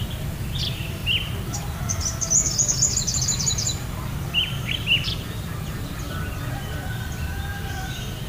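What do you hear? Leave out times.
Birds chirping and calling.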